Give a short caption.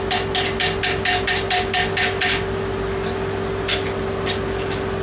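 Sharp clicks and taps of hard fitting parts as a non-electric bidet seat's mounting hardware is worked on at the back of a toilet bowl.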